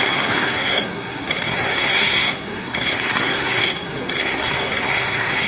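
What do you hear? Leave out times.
Belt grinder running with a steel knife blade pressed against the abrasive belt in repeated grinding passes, throwing sparks.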